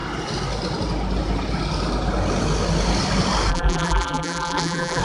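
Wind buffeting the microphone: a steady low rumbling roar with a hiss above it, getting a little louder about half a second in.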